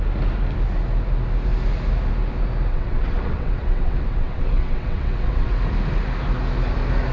Tianjin Road, Shanghai - Construction site noise
Construction site noise, Traffic Sound, Binaural recording, Zoom H6+ Soundman OKM II
Shanghai, China, 3 December, 11:05